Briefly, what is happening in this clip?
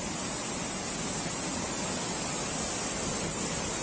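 Waterfall and whitewater stream rushing in a loud, steady, unbroken noise of falling and churning water.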